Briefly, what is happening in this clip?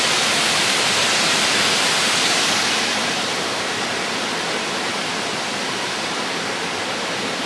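Steady rush of a gorge creek pouring over rock ledges and a waterfall.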